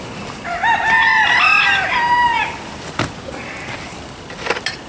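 A rooster crowing once, one crow of several parts lasting about two seconds. Two short sharp knocks follow, about a second and a half apart.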